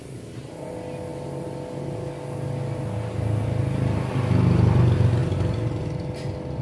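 A motor vehicle engine running, swelling to its loudest about five seconds in and then easing off, with a steady hum that starts about a second in.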